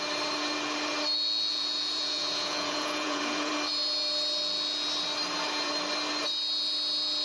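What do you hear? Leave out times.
CNC wood turning center milling spiral shapes into two turning wooden blanks with its electric spindle cutters.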